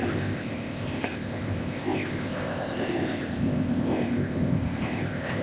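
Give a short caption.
Double-stack intermodal freight train passing close at speed: a steady rumble of rolling cars with the clickety-clack of wheels over rail joints.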